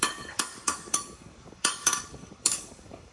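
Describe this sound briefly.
Hammer blows on sheet metal.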